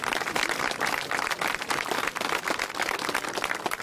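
Applause from a small crowd: many overlapping hand claps.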